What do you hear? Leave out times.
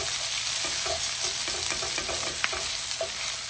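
Chopped cabbage, onion and tomato sizzling in oil in a dark frying pan while a wooden spatula stirs and scrapes through it, with scattered clicks and knocks of the spatula against the pan.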